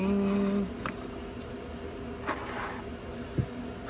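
A man's hum, one steady held note lasting under a second, then a few soft clicks and brief rustles from handling small plastic figure parts over a faint steady background noise.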